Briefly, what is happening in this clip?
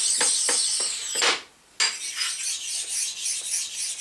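A precision ground bench stone is stroked rapidly back and forth along the cast-iron ways of an Atlas 10F lathe, making a dry rasping scrape. The stone is polishing the ways and knocking down dings and raised spots. The scraping stops briefly a few times.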